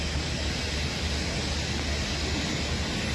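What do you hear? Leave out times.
Air ambulance helicopter running up on the pad before take-off.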